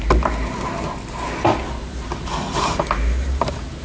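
Handling noise from a camera being moved over a craft desk: a few light clicks and knocks, soft rubbing, and low rumbles a moment in and again past the middle.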